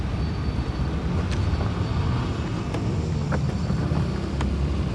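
Steady low outdoor rumble of background noise, with a few light clicks and knocks scattered through it, one near the end.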